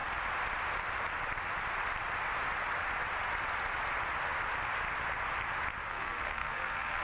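A large audience applauding, a steady, dense patter of clapping.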